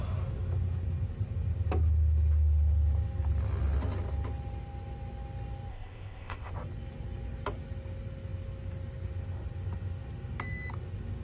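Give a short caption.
Haimer Power Clamp induction shrink-fit machine heating a shrink-fit tool holder: a click.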